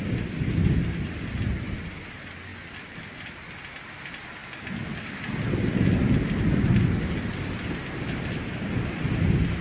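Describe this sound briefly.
Thunder rumbling in two long rolls, each swelling several times.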